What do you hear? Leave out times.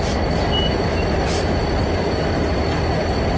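SRY Rail Link diesel freight locomotives running, with a steady low engine rumble and a constant high tone. Short clicks and squeals from the wheels on the rail come through at a few points.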